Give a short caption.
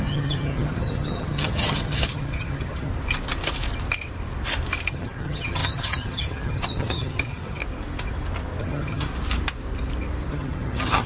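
Outdoor ambience: a steady low rumble with scattered sharp clicks and knocks.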